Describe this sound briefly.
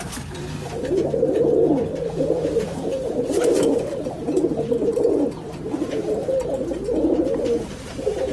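Domestic pigeons cooing over and over.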